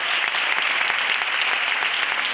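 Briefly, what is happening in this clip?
Audience applauding: dense, unbroken clapping that holds steady throughout.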